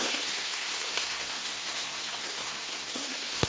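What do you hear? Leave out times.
Chive cakes shallow-frying in oil in a nonstick pan: a steady sizzle with small crackles.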